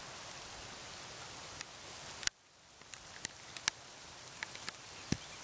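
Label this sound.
rain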